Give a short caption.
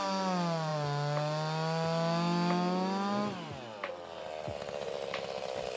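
Gas chainsaw cutting through fallen trees.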